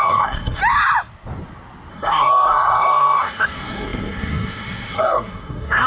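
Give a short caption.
Two riders on a SlingShot reverse-bungee ride screaming and whooping.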